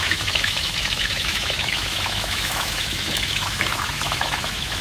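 Whole fish frying in hot oil in a wok: a steady crackling sizzle full of small pops.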